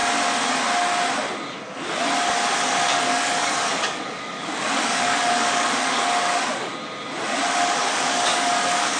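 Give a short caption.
Matan Barak wide-format printer printing.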